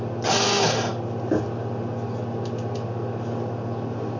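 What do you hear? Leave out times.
Mightymig 150 MIG welder switched on and running: a steady transformer and fan hum, now that its power fault at the plug is fixed.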